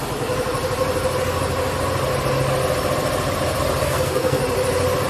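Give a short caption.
Motorcycle engine running as the bike is ridden slowly through an enclosed concrete car park.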